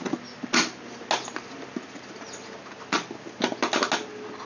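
Light knocks and clicks of a wooden table saw throat insert being set into and lifted out of the saw table's blade opening, a handful of separate taps with the loudest just under a second in and a quick cluster near the end.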